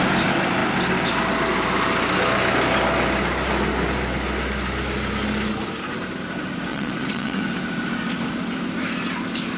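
Outdoor market and street ambience: a steady rumble and hiss that drop away about five and a half seconds in, leaving a lower, steadier hum with faint voices.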